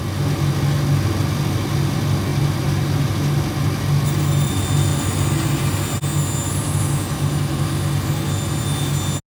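Large workshop bandsaw running with its dust extraction while a wooden board is fed through the blade: a steady, loud machine noise with a low motor hum. It cuts off abruptly near the end.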